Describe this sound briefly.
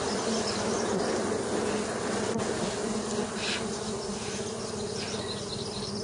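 A swarm of dwarf honeybees buzzing in a steady hum around their freshly cut comb.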